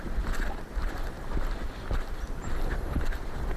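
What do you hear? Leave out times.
Wind rumbling on the body-worn microphone, with irregular scuffs and rustles of footsteps pushing along a narrow path through tall grass and ferns.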